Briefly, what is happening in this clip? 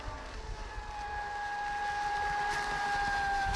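Brushless electric motor (TP 4050 1700kv on 4S) of a 40-inch scale RC race boat whining at speed with the hiss of spray, growing louder as the boat comes close.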